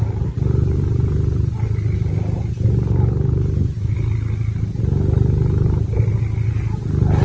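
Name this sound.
cat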